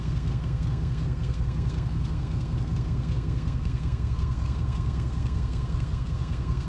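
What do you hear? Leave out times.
Vehicle engine running steadily at low speed, a low rumble with a faint thin steady whine over it.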